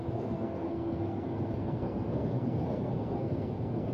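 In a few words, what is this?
train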